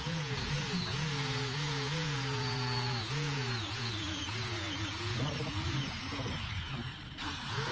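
Angle grinder with a flap disc sanding a leaf-spring steel blade, a steady grinding hiss that briefly drops away just before seven seconds in.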